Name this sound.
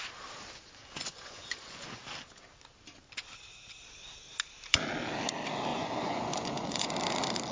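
pouring water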